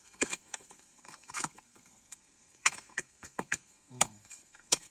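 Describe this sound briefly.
Knife blade knocking and scraping against coconut shell and a wooden block as coconut meat is pried out of the shell for copra.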